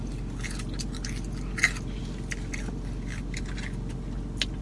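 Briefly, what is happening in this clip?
Close-up chewing of McDonald's French fries, soft wet mouth sounds and small clicks.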